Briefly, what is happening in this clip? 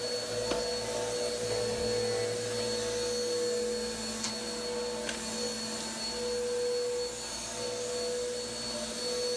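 Bissell PowerForce Helix upright vacuum cleaner running steadily as it is pushed over a carpet rug, its motor giving an even, unbroken whine.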